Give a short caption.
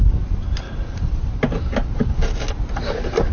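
Plastic push clips on a Subaru WRX STI's front wheel-arch trim being pried out with a small screwdriver-style tool: scattered sharp plastic clicks and snaps, a dozen or so spread unevenly.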